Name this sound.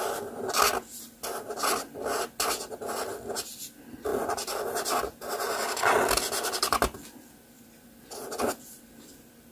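marker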